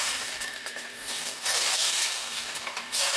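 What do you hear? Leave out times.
Wheeled steel-plate rack being pushed across a concrete floor: faint rolling, scraping and rattling that comes and goes in several short swells.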